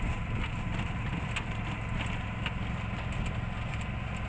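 Vehicle engine running steadily with a low, even drone.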